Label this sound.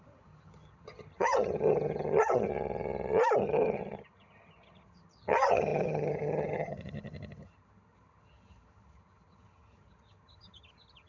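dog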